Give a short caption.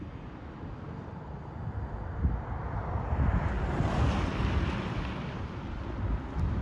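Wind buffeting an outdoor microphone.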